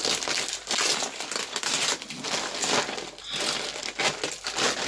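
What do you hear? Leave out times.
Plastic package wrapping being crinkled and torn open by hand, in irregular rustles with a few sharper rips.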